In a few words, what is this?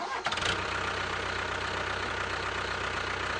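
engine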